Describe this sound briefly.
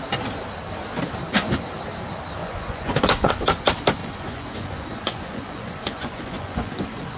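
Insects, typical of crickets, shrilling steadily at two high pitches. Over them come scattered runs of sharp knocks and taps.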